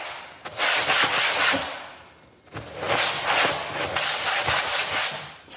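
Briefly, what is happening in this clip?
A flat hand tool scraping through wet paint across a flat painting surface.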